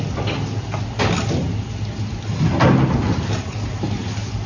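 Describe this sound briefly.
Tap water running steadily into a sink, with a few sharp knocks.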